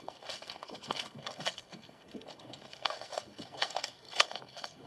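Hard plastic fishing lures clicking and clattering against each other and the plastic tackle tray as hands sort through them: a run of faint, irregular small clicks.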